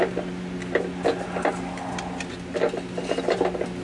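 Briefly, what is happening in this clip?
Irregular metallic clicks and rattles of a steel fish wire being worked through the holes inside a car's frame rail, over a steady low hum.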